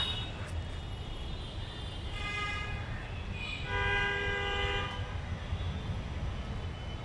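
Road traffic: a steady low rumble with vehicle horns honking over it, a short honk about two and a half seconds in and a longer one of more than a second just after three and a half seconds in.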